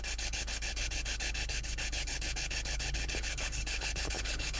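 Steady rushing noise with a low rumble, like wind buffeting a microphone through an open vehicle window, with a few faint clicks a little past the middle.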